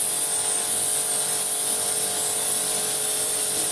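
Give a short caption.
Electric pressure washer running steadily, its motor and pump humming under the hiss of a high-pressure water jet spraying across a car's engine bay.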